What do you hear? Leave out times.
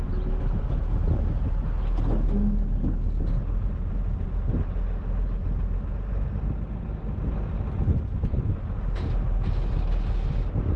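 Fendt Favorit 818 tractor running under load while the Strautmann Aperion loader wagon's scraper floor and dosing rollers push out chopped grass.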